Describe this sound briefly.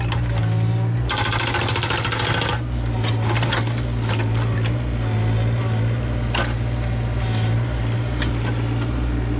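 Excavator-mounted SB 20 hydraulic breaker hammering rock in rapid blows over the steady low hum of the carrier machine.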